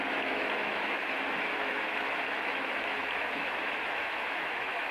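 Concert audience applauding steadily as the band's last held notes die away in the first moment.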